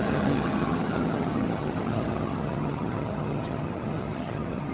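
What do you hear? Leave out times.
Steady city traffic noise on a busy avenue.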